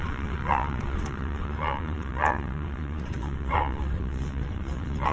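Pomeranian puppy giving about six short yips at irregular intervals.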